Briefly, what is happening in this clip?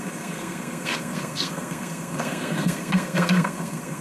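Handling noise on a wooden desk: small objects picked up and set down.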